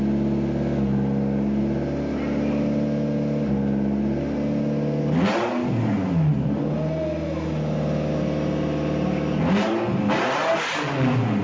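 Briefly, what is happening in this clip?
Toyota 3S-GE inline-four engine in a BMW E36 idling steadily.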